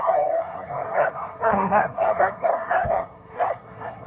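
A harnessed team of Alaskan Husky sled dogs barking and yelping excitedly, several at once in a rapid string of short cries a few a second, eager to run while held at the start line.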